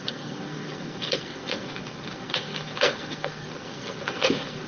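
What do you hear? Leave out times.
Foam-dart toy blaster clicking: scattered single clicks.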